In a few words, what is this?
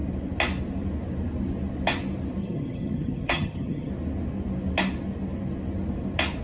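metronome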